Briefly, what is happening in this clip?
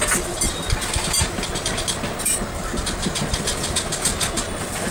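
Pencil scratching on drawing paper in short strokes.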